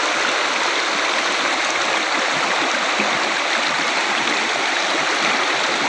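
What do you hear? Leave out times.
Shallow rocky river rushing over and around boulders in a riffle: a steady, unbroken rush of water.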